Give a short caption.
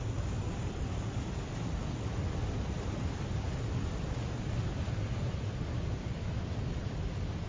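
Steady rushing of water pouring over a small weir waterfall into open water on an iced-over river.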